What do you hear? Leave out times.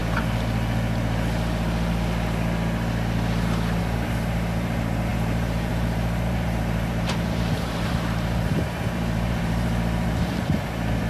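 Small boat's motor running steadily, a constant low drone, with a few brief knocks against the hull or gear.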